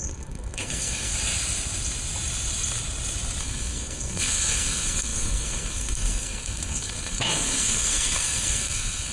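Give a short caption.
Chicken drumsticks sizzling steadily on a hot charcoal grill grate.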